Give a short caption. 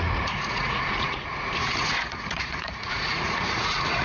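Wooden sticks and cord being handled while a stick is lashed to a tree trunk.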